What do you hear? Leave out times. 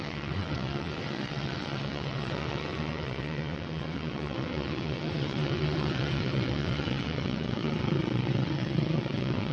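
Road traffic: motorcycles and cars passing, a steady mix of engine hum and tyre noise that swells a few times as vehicles go by close.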